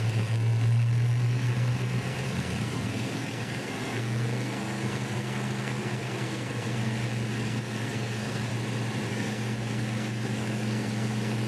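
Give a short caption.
Carbureted 357 cubic-inch LT1 small-block Chevy V8 running steadily and loudly on an engine dyno while its ignition timing is checked with a timing light.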